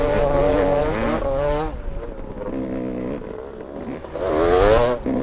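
Motocross dirt bike engine heard from on the bike, revving up and dropping back as the rider works the throttle over the track, with a second sharp climb in pitch about four and a half seconds in.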